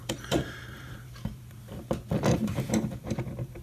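Handling noises: a few sharp clicks, the loudest about half a second in, then lighter clicks and taps from about two seconds on, as a small antenna is connected to a handheld antenna analyzer's BNC adapter.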